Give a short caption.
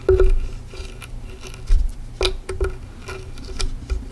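Hobby knife blade scraping and picking the packed black composition out of a cut-open ground bloom firework's cardboard tube: bursts of rapid scratching with scattered clicks and a few sharper knocks.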